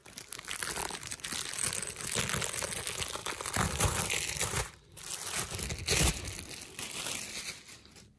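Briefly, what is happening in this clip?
Clear plastic garment bag crinkling and rustling as it and the T-shirt inside are handled.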